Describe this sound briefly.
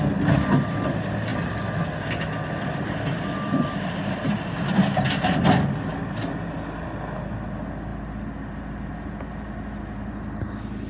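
A Bobcat skid-steer loader's diesel engine running.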